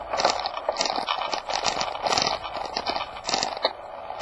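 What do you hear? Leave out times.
Continuous jittery rattling and scraping from a mounted camera jolting along a rough dirt lane.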